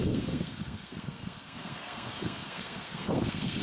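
Strong gusty wind buffeting the microphone: a low, uneven rumble, heavy at first, easing off for a couple of seconds, then gusting up again near the end.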